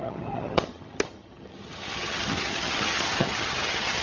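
Fireworks: two sharp shell bangs close together about a second in. Then a steady hiss for the last couple of seconds as a shell with a sparkling tail climbs, with one more sharp crack partway through.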